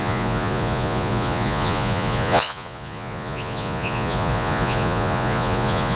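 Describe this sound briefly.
A golf driver striking a teed ball.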